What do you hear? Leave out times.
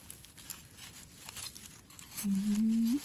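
Dry leaf litter and sandy soil crackling and rustling as a hand digs an egg-stage Amanita mushroom out of the forest floor.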